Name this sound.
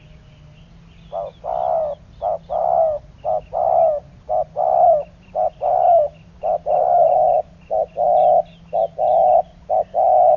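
dove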